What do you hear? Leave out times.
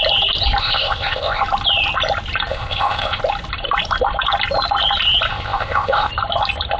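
A steady, dense patter of water dripping and splashing, with short high chirps now and then.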